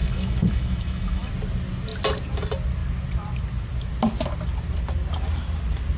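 Water poured and splashed from a plastic dipper over a metal pot lid as it is rinsed, with three sharp knocks about a half, two and four seconds in, over a steady low hum.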